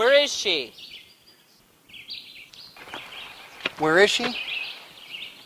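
A man's voice calling out twice, once near the start and again about three and a half seconds in, with faint birds chirping in the quiet between.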